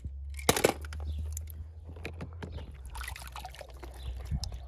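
Water splashing and dripping as small die-cast toy cars are dipped into and lifted out of tubs of water, with many short clicks and splashes, the loudest a little under a second in. A steady low rumble runs underneath.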